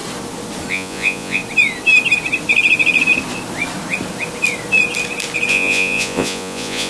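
A songbird chirping: a run of short falling whistled notes, then two fast warbling trills. A few sharp clicks follow in the second half.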